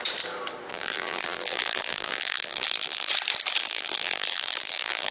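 Foil wrapper of a Panini Contenders hockey card pack crinkling in rapid, irregular crackles as fingers tear it open.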